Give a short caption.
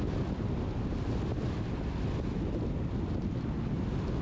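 Steady road and wind noise of a moving car: a dense, unbroken low rumble that holds at one level.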